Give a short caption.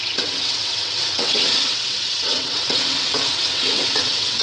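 Raw minced chicken sizzling in hot oil in an aluminium pot while a metal slotted spoon stirs and breaks it up.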